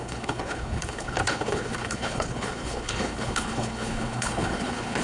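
Irregular light taps and clicks of footsteps and handling knocks while walking on a tile floor, over a faint steady low hum.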